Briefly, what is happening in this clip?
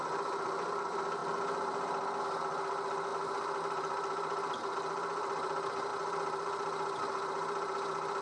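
1938 Bridgeport M-head milling machine running steadily.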